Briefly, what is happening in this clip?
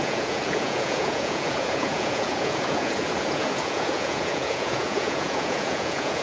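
Steady, continuous rush of running water, like a stream.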